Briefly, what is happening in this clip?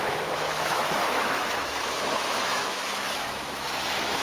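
A 24-volt electric trolling motor running on the power of two 90 W solar panels, its propeller spinning in the air: a faint steady low hum under a constant rushing noise.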